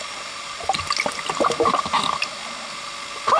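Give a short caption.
Water sloshing, gurgling and splashing against an underwater camera housing at the surface, in irregular sudden splashes, over a faint steady hum.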